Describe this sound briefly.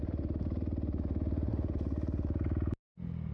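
Dirt bike engine revving up and down as it is ridden, its pitch rising and falling quickly with the throttle.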